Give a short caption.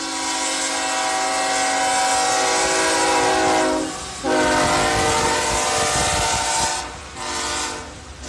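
CSX freight locomotive's multi-chime air horn sounding a sequence of long and short blasts, long-long-short-long, the grade-crossing signal.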